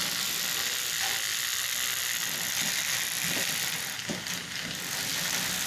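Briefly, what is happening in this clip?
Model railroad freight cars rolling along the track: a steady rattling hiss of small metal wheels on rail.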